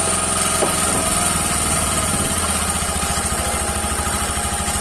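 A small engine aboard a fishing boat running steadily at idle, with an even low pulse. There is one light knock a little under a second in.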